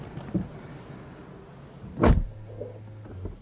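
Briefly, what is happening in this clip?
A Mercedes-Benz GLE's driver's door pulled shut from inside.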